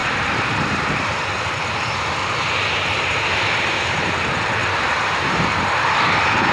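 Boeing 737-900ER's CFM56-7B jet engines running at taxi power: a steady rushing sound that grows a little louder near the end.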